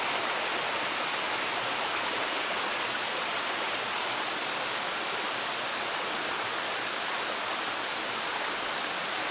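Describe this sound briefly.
Steady rush of water from a small waterfall and the stream below it, flowing over rocks.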